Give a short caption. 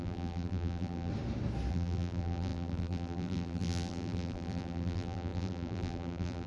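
Passenger train rolling slowly through a station.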